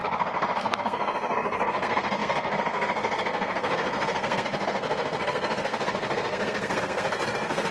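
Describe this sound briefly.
Steam locomotive working hard, its rapid exhaust beats growing steadily louder as it approaches.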